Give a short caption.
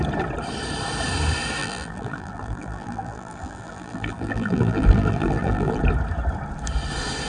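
Scuba diver breathing through a regulator underwater.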